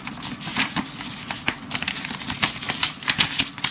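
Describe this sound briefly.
A sheet of paper being folded and creased by hand: irregular rustling and sharp crackles of the paper, with longer swishes now and then.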